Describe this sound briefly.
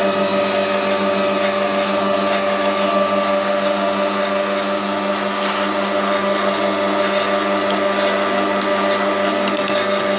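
Small electric screw oil press running steadily while pressing sesame seeds, a constant motor-and-screw hum. There are a couple of sharp clicks.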